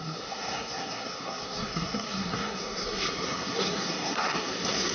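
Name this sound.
cricket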